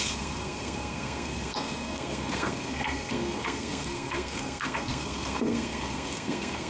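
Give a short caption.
Wooden rolling pin clicking and knocking against a marble rolling board as a ball of dough is rolled out flat.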